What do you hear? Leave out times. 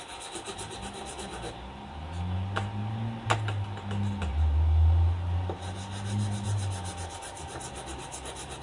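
Wet chalk stick rubbed and scrubbed over paper on a wooden table, a soft scratchy rasp.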